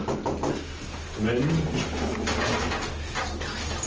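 C&M passenger lift car travelling down between floors: a steady low hum from the lift drive, with light clicks and rattles from the car.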